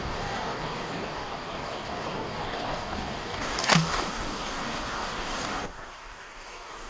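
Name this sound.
creek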